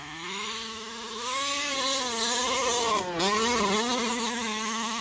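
HPI Baja 5T 1/5-scale RC truck's two-stroke petrol engine running under throttle, its pitch rising and falling as it drives. The pitch dips briefly about three seconds in as the throttle is eased, then holds fairly steady near the end.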